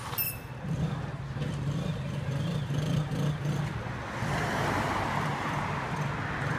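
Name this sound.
dirt bike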